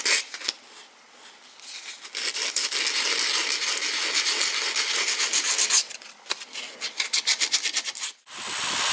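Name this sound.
sanding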